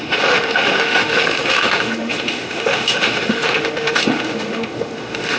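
Close-up eating sounds: fingers rummaging through McDonald's fries in a cardboard fry carton and dipping them in a plastic sauce cup, a quick run of small crinkly rustles and clicks, with chewing between them.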